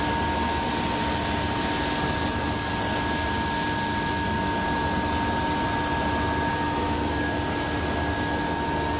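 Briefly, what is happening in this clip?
Jonsen SGP1000 deburring and edge-rounding machine running steadily as it processes an aluminum sheet part.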